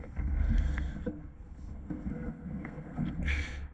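A person walking over dry grass and forest ground carrying an air rifle, heard through a body-worn camera: irregular footsteps and clothing rustle with handling bumps and a heavy low rumble on the microphone. A brief rustling swish comes near the end, then a sharp click as the sound cuts off.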